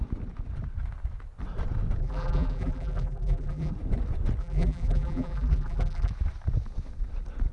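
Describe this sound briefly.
A person running hard through sugarcane at night: rapid heavy footfalls and rustling and crashing of cane, with a deep rumble of wind and handling on the microphone.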